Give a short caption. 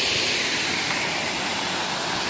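Steady rushing of water pouring over a stepped dam and splashing into the pool below.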